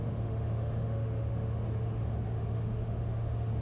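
A large diesel farm-machinery engine running steadily at constant speed, with a deep, even hum.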